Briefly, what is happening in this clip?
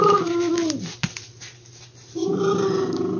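Husky-type puppy vocalizing: a drawn-out, howl-like call that falls in pitch, a short click.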